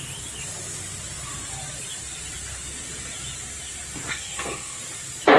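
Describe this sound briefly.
Sharp, short knocks or taps at irregular times.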